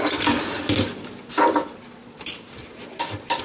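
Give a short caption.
Small rusty steel parts of a 1950s Doepke toy car (wheel, chassis pieces, axle rod and nut) clinking, scraping and rattling as they are handled and taken apart by hand. Scattered clicks and knocks.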